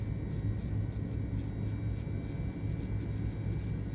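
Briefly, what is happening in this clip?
Cabin noise of a McDonnell Douglas MD-88 taxiing, its Pratt & Whitney JT8D engines at idle giving a steady low hum.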